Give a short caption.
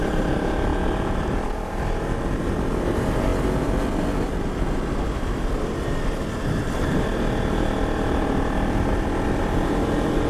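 KTM RC 200's single-cylinder engine running at a steady road speed under way, with wind rushing over the microphone.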